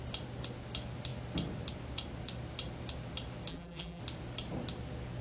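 Small screwdriver turning the blue multi-turn trimmer potentiometer on a sound sensor module: faint, evenly spaced clicks about three times a second, stopping about five seconds in. The clicking is the trimmer's clutch slipping with the wiper at the end of its travel.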